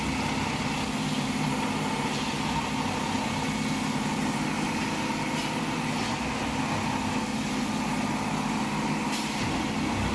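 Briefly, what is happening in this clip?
CSM track tamping machine working: a steady engine and hydraulic drone as its vibrating tamping tines pack ballast under the sleepers, with a few brief sharper noises from the machinery.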